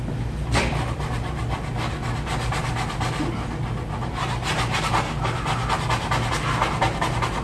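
Paintbrush rubbing across a canvas in quick repeated strokes, starting about half a second in. A low steady hum underneath.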